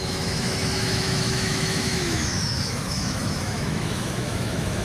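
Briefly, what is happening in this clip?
Steam jetting and hissing from the 2.6 mm nozzle of a 40-foot mono-tube boiler coil at about 279 degrees.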